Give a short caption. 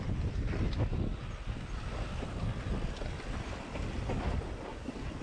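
Wind buffeting the microphone on a mountain bike running down a dirt trail.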